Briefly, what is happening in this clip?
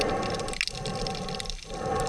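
Muffled underwater noise picked up by an action camera sealed in a waterproof housing.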